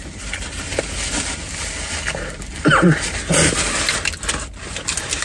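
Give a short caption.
Chewing a burger, with paper napkin and wrapper rustling.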